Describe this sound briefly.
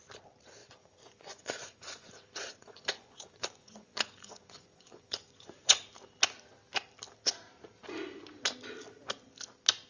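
Close-miked chewing of a person eating chow mein by hand.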